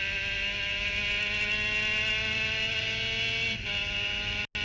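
Formula Mazda race car's rotary engine at full throttle, heard from the open cockpit, its pitch rising steadily as the car accelerates. It drops at an upshift near the end and starts climbing again, and the sound cuts out for an instant just before the end.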